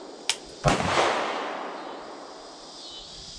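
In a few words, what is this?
shotgun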